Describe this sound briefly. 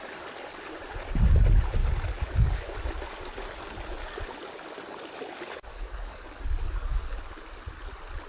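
Shallow stream running and trickling over rocks.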